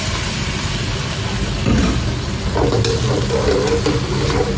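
Diced hotdog and carrots sizzling in oil in a wok while a metal spatula stirs and scrapes through them, with a sharp knock of the spatula on the wok about two seconds in.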